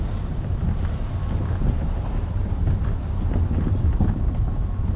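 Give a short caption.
Off-road vehicle driving along a gravel forest track: a steady low rumble of engine and tyres on dirt, with wind buffeting the microphone and scattered clicks and knocks from stones and rattling parts.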